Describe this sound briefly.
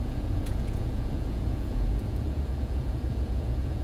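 Steady low rumble of a car on the move: engine and road noise heard from inside the cabin.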